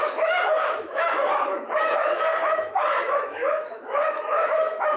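Dogs barking and yipping over and over while playing, a call every fraction of a second with no break.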